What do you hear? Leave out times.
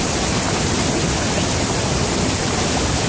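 Steady rushing of a tall waterfall, an even wash of water noise that never changes.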